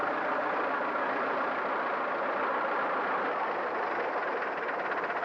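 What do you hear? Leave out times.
McCormick-Deering TD-35 crawler tractor's four-cylinder diesel engine running steadily as the tractor moves along, a dense, even engine noise.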